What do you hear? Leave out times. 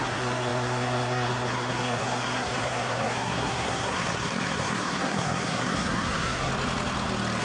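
A Craftsman GT garden tractor's engine running steadily as the tractor drives under its own power on freshly changed Hydro-Gear hydrostatic fluid.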